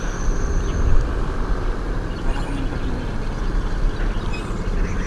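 Outdoor background noise: a steady low rumble under a high, thin, insect-like whine that stops about a second in, with a few faint chirps later on.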